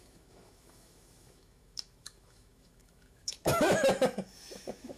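Chewing and wet mouth clicks from sour hard candy: a few sharp smacks around two and three and a half seconds in. About four seconds in there is a short, loud voiced outburst, the loudest sound here.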